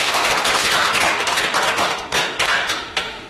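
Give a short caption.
A small group of people clapping their hands.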